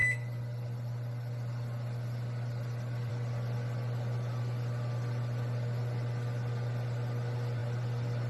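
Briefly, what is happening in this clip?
Whirlpool WOC95EC0AS00 microwave combination wall oven, with a newly fitted magnetron, beeps as it is started and runs at 100% power with a steady low hum.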